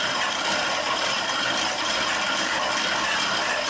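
Spinning bike's flywheel and drive running steadily as it is pedalled, an even mechanical whir.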